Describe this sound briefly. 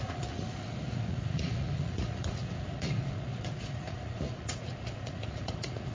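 A football being kicked and bouncing on a concrete yard: scattered sharp knocks.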